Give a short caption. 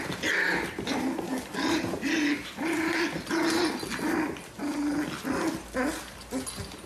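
Five-week-old puppies play-growling and yapping as they wrestle.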